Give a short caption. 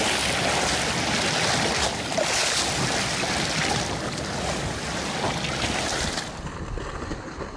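Rushing, choppy water from a motor yacht's wake as it runs past.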